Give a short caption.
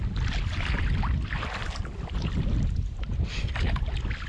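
Kayak paddle strokes splashing and water washing along the hull, with heavy wind rumble on the microphone.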